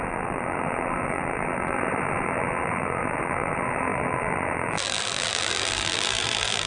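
Loud steady noise, muffled at first, turning to a brighter hiss about four and a half seconds in.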